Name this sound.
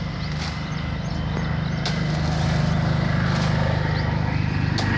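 knife chopping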